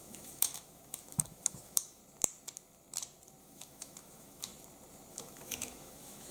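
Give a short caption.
Lego plastic pieces being handled and pressed together on a wooden tabletop: irregular small clicks and clatter as tracks are fitted over the wheels of a small tracked chassis.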